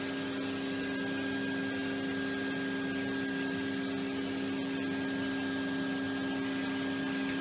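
Numatic Henry vacuum cleaner running on its low setting: a steady motor hum with a few unchanging whining tones over a soft rush of air.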